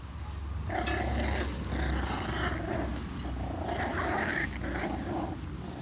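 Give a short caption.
Patterdale terrier puppies play-growling while tugging together on a toy.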